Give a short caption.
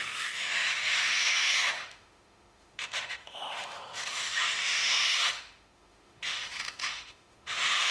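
Honey Badger pocket knife slicing through a sheet of paper, a papery hiss with each stroke.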